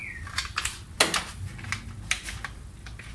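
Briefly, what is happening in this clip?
Irregular crackles and clicks of plastic window-tint film being handled and pressed onto a car door window's glass by hand.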